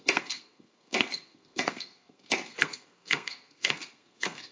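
Crinkle-cut wave knife chopping cucumber on a wooden cutting board: a steady run of crisp knocks, about two cuts a second.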